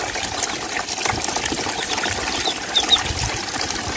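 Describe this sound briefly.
Water swirling and trickling in a plastic tub, with ducklings swimming in it giving short runs of rapid high peeps several times.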